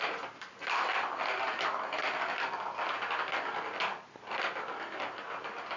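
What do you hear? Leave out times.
Plastic ball rolling and rattling around the Catit Senses Circuit's plastic track as cats bat at it, with rapid, irregular clicks and clatters.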